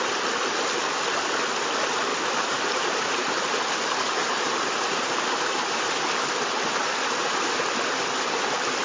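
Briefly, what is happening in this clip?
Shallow creek water flowing and rippling over stones, a steady rushing sound.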